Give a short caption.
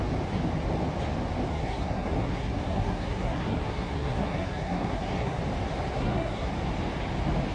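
Moscow Metro 81-775/776/777 electric train heard from inside the car while running between stations: a steady, loud rumble with a few faint clicks.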